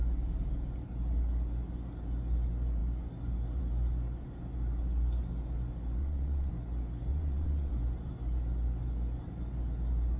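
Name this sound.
rumble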